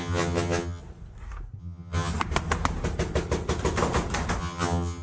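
Paintball marker firing in two rapid strings of shots, about nine a second. The second string starts after a brief pause about one and a half seconds in and runs longer.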